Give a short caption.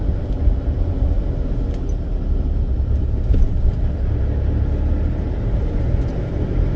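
Car driving on a paved road, heard from inside the cabin: a steady low rumble of engine and tyres.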